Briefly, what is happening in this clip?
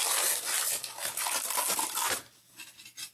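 Sealed trading-card pack wrappers crinkling and rustling as a handful of packs is pulled from the box and dropped onto a pile, in two long stretches.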